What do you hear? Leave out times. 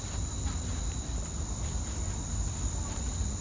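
Insects singing in a steady, high-pitched chorus, with a low rumble underneath.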